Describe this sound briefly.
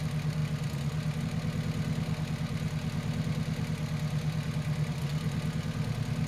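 Brantly B2B helicopter's four-cylinder Lycoming piston engine running steadily at low rpm during start-up, with an even, fast chugging beat.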